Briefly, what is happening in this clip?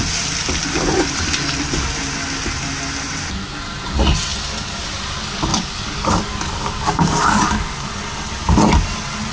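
Hot oil sizzling in a steel kadai as whole boiled eggs, fried onions and chilli powder are stirred with a steel spoon.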